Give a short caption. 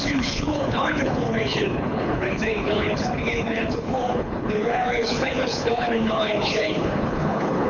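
Red Arrows' BAE Hawk T1 jets, nine in formation, passing over.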